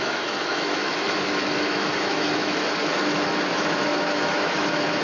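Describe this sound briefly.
Milling machine drilling a hole through a mild steel plate with a 21/32-inch twist drill, running steadily through the cut.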